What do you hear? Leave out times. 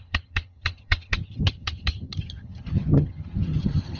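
A small square of thin sheet metal and a pair of pliers handled on a concrete pavement: a short rustle.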